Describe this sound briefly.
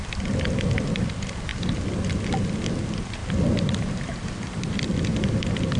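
Underwater sound through a camera sealed in a plastic bag housing.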